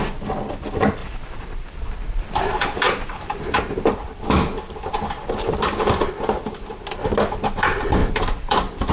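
Irregular small clicks and taps of a stainless steel hard brake line and its fitting being handled and lined up with the brake hose at the frame, with one sharper click about four and a half seconds in.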